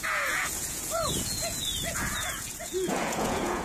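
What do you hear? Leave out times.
A large flock of domestic pigeons taking off from a rooftop.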